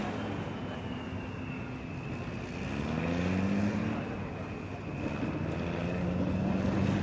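M35 6x6 army truck's engine pulling off-road, rising in pitch about two and a half seconds in, easing off, then pulling steadily again, with a thin steady high whine above it.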